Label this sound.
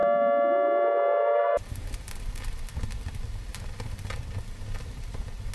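sound samples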